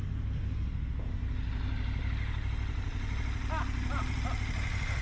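Large adventure-touring motorcycle engine idling steadily close by, an even low rumble.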